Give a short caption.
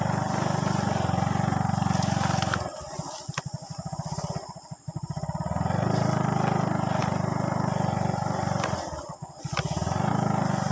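Motorcycle engine running under way, its sound falling away briefly and picking up again several times as the throttle eases off and comes back on.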